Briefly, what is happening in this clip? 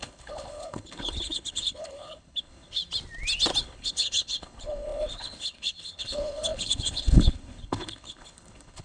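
Doves' wings flapping as they land on and take off from a hanging seed feeder, in several sudden bursts.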